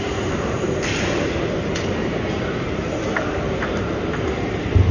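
Table tennis ball clicking off paddles and the table during play: several sharp ticks at irregular intervals over steady background chatter, with a dull low thump about five seconds in.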